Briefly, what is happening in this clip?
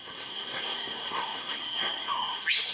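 A bird calling in rainforest.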